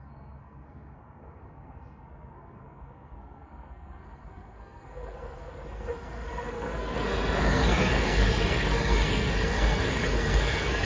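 Passenger train approaching and passing at speed: a faint low rumble at first, growing louder from about five seconds in into a steady rush of wheels on rails.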